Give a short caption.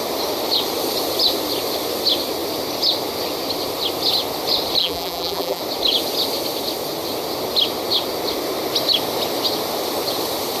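Forest ambience.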